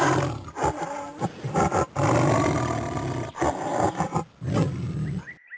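Tiger roaring: a run of about six rough calls of different lengths, the first the loudest and the longest one around the middle, stopping about half a second before the end.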